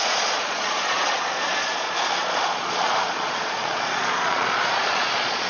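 Jet engines of an Airbus A320 airliner, a loud steady rushing noise as the aircraft touches down and rolls out along the runway.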